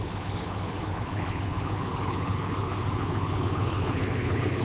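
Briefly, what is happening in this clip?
Outdoor parking-lot ambience.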